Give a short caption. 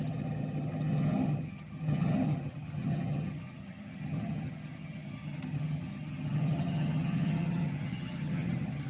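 Jeep engine revving hard in about ten separate surges, each rising and falling in pitch, while a stuck Jeep is pulled out of a mud hole on a tow strap.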